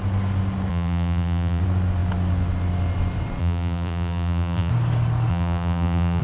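Classic touring car engines running steadily at low revs as the cars drive slowly past on the lap after the race finish, with the engine note moving a little higher about halfway through.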